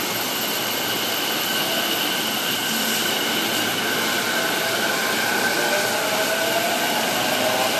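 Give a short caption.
Heavy rain and water pouring down make a steady rushing hiss, while an E231-series electric train's traction motors whine and rise in pitch as it accelerates along the platform.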